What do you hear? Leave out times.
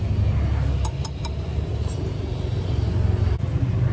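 Street traffic going by, a low rumble that swells and fades as vehicles pass.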